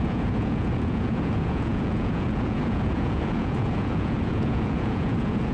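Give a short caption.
Cabin noise inside a moving N700A Shinkansen train: a steady, even running noise of wheels on rail and air, heaviest in the low end, with no change in speed.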